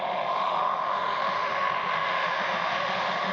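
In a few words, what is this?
model airplane engine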